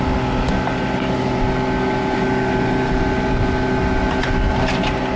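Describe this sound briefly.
A steady mechanical drone, a low hum with several held higher tones, from an engine or motor running nearby.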